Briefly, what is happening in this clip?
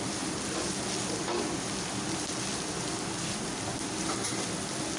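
Diced carrot, capsicum and cabbage sizzling steadily in hot oil in a wok while being stirred with a spatula.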